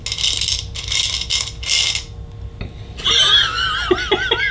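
Human reaction to a foul-tasting jelly bean: a few short breathy exhales, then about three seconds in a high, wavering voice breaking into quick pulses of laughter.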